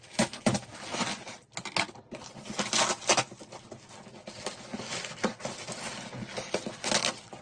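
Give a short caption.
Packing tape being ripped and peeled off a cardboard shipping box, with the cardboard scraping and rustling as the box is opened, in irregular bursts with a few louder rips.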